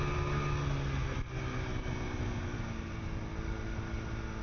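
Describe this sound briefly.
Quad bike engine running hard under the rider, heard up close, with its pitch dropping and climbing back several times along the way, over a steady low rumble.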